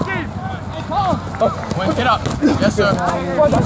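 Indistinct voices of people calling out across a soccer field, in short scattered shouts, with one sharp knock about two and a half seconds in.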